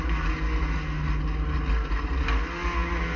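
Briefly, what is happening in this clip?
Race car engine running hard at high revs.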